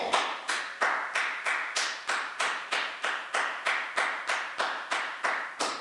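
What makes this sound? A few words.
hand clapping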